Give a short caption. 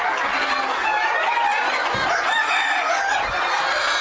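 A flock of White Crested Black Polish chickens clucking and calling all at once, many voices overlapping in a dense, steady chorus.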